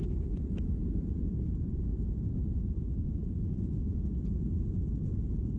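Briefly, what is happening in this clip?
Inside the cabin of a Boeing 737-800: the steady, loud, deep rumble of the engines and airflow, with scattered light clicks and rattles.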